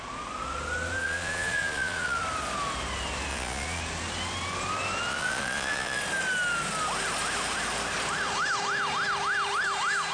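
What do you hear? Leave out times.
Fire engine sirens passing: a slow rising-and-falling wail.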